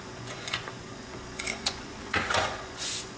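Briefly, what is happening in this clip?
Light clicks and taps of paper crafting on a cutting mat: a handheld double-sided tape dispenser is run over card and handled.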